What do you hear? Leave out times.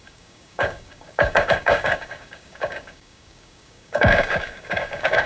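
Newly forming first ice on a lake cracking as it sets at freeze-up, heard underwater: a series of sharp cracks, each with a short ringing tail.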